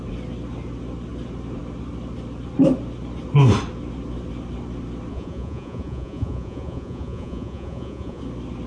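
Two barks from a small cavapoo dog about a second apart, the second longer and dropping in pitch, over a steady low hum.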